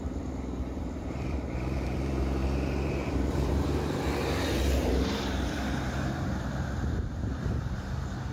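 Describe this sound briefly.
A small vehicle engine idling close by with a steady low pulsing.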